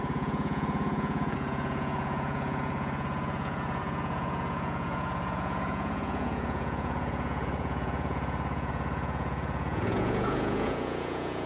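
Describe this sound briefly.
An engine running steadily.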